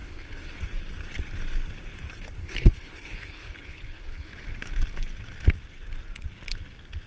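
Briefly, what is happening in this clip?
Mountain bike riding fast down a gravel trail: a steady rumble of wind and tyres on loose gravel, with sharp knocks and rattles from the bike over bumps.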